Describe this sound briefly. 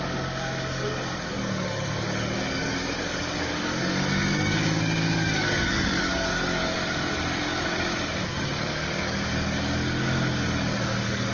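Suzuki Carry kei truck's small three-cylinder engine idling, its speed rising and falling briefly several times.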